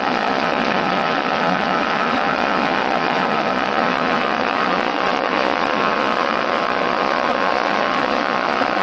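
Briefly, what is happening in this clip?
Sprout Junior feeder conditioner running, its screw-flighted shaft turning in the trough: a steady, unchanging mechanical running noise with a faint steady tone in it.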